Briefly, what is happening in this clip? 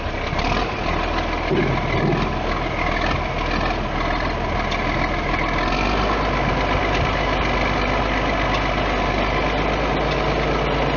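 John Deere 4430's six-cylinder turbo diesel engine running steadily, its note shifting a few times.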